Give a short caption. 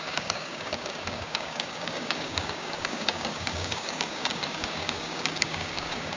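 HO scale model trains, an E5 series Shinkansen and a Taki 43000 tank-car train, rolling over KATO Unitrack on a plastic viaduct.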